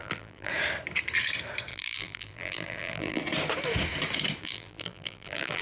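A box cutter working at the packing tape on a cardboard shipping box: irregular scrapes, clicks and taps as the box is handled, louder about three seconds in and near the end.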